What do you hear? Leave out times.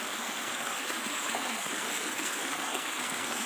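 Small rocky forest stream running over stones.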